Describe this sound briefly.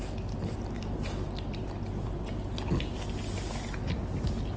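Two French bulldogs play-biting and mouthing each other.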